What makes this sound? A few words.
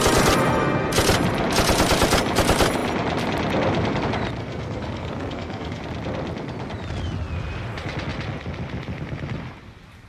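machine gun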